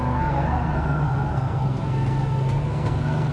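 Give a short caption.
Kubota R430 wheel loader's diesel engine running steadily, heard from inside the operator's cab.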